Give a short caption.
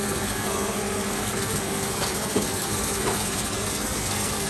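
Continuous sandwich-panel laminator line for PIR foam panels running: a steady mechanical hum with a low held drone.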